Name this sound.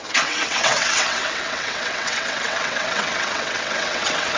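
vehicle engine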